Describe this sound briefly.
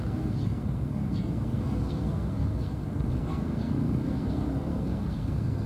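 Outdoor ambience.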